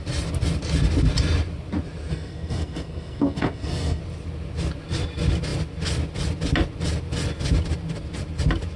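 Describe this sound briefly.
A rag wiping and rubbing metal polish onto the frets of a masked guitar neck: repeated soft rubbing strokes, a few sharper knocks against the neck, and a steady low hum underneath.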